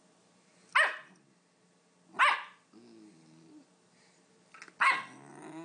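German Shepherd puppy giving three sharp, high play barks about a second and a half apart, with low, drawn-out growls between the second and third barks and after the last one.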